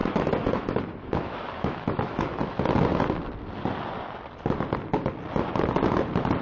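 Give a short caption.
Fireworks display going off.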